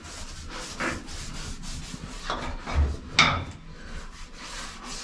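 Cloth in a gloved hand being rubbed over steel hull plating, a stroke about every second, with one sharper knock about three and a half seconds in.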